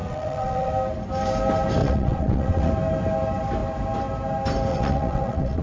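Steam locomotive whistle on the Walt Disney World Railroad sounding one long blast of about five seconds, a chord of several notes, over the running noise of the train.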